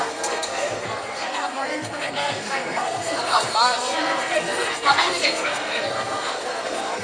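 Chatter of a crowded restaurant dining room: many overlapping conversations blend into a steady babble. A nearer voice stands out now and then in the middle.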